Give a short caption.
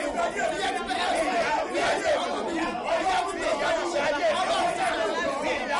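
A man and a woman praying aloud at the same time, their voices loud, continuous and overlapping, with room echo.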